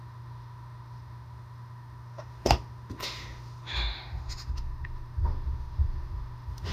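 Small handling noises from resin-pouring work with paper mixing cups and a wooden craft stick: a sharp knock about two seconds in, then scattered soft scrapes and rustles. A steady low hum runs underneath.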